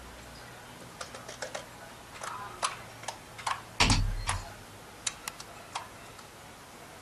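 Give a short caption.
Homemade glue-and-detergent slime being poked, pressed and pulled by fingers on a glass tabletop: faint, scattered small sticky clicks and pops.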